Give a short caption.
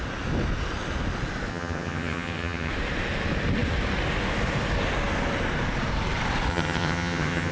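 Vehicles passing on a rain-soaked road in steady rain, their tyres hissing on the wet asphalt over a low rumble.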